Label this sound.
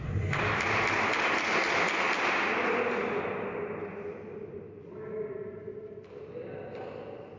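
badminton racket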